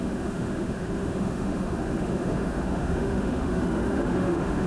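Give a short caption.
Freight train of hopper, tank and box cars rolling past a grade crossing, heard from inside a stopped car.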